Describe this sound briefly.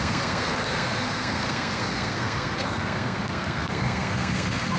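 Steady road traffic noise from cars passing on a nearby coast road.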